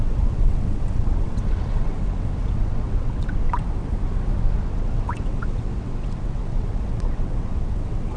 Saint-Samson-de-la-Roque, France - Risle river
The very very quiet Risle river. At the backyard, the bird is a european turtle dove.